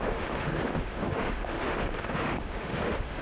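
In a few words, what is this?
footsteps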